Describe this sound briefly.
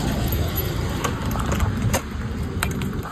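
Metallic jingling and scattered clinks with rustling handling noise and footsteps, over a steady low street rumble.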